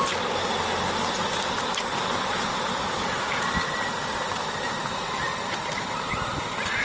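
Steady outdoor rush of road traffic, with one sharp click about two seconds in.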